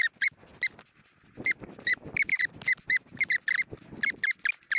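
An animal's short, high squeaky chirps, repeating irregularly several times a second, each dipping slightly in pitch. A faint rustle of handling sits beneath them in the middle.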